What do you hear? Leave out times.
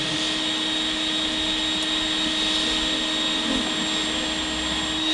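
Bee vacuum's motor running steadily, drawing bees off the comb through its hose: a constant hum with a thin high whine.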